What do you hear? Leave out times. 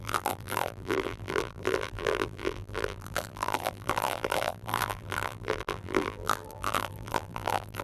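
Chalk being bitten and chewed close to the microphone.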